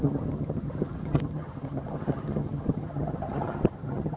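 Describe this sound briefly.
Wind buffeting the exposed microphone of a camera on a Tesla Model 3 Performance driving on a snow-covered ice track, over a steady rumble of tyres on snow and ice with scattered clicks.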